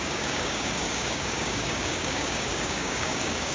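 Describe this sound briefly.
Rainwater pouring in streams off a roof edge and splashing onto a flooded tiled floor, heard as a steady rushing hiss of falling and splashing water.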